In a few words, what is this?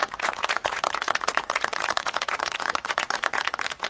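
audience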